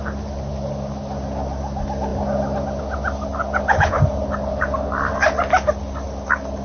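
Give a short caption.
Mallard ducks feeding close by, giving soft low quacks among short, quick clicking sounds.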